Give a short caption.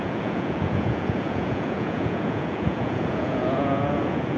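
Swollen, fast river current rushing steadily over rapids and stones, a dense continuous wash of water noise.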